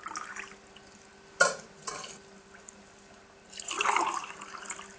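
Water poured from a glass pitcher into a drinking glass, then a single sharp glass knock about one and a half seconds in. About four seconds in, the glass of water is tipped into a stainless steel pot holding starch, a short splashing pour.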